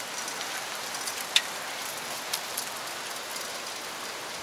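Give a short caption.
Steady faint hiss of outdoor ambience.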